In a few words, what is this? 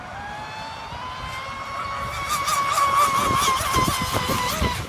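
RC boat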